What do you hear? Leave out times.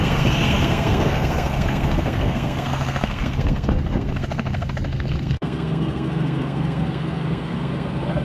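Light piston-engined helicopter, a Robinson R44, running steadily: engine and rotor loud and continuous, with a rhythmic rotor beat near the hover.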